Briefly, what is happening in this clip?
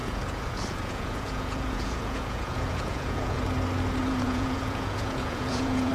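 A steady low mechanical hum with a droning tone, and a few faint clicks of high heels stepping on concrete.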